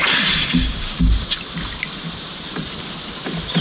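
A quick swish of a fishing rod being swung in a cast, followed by a few soft low knocks from the kayak.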